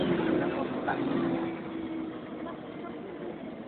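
Iveco Eurorider city bus's engine and Voith automatic gearbox running under way, heard from inside the bus: a steady drone that eases down about one and a half seconds in.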